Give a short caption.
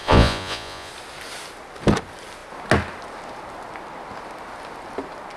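Subaru Outback car doors being shut.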